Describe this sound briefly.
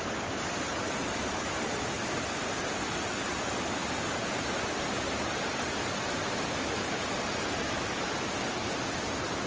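Water pouring over a weir.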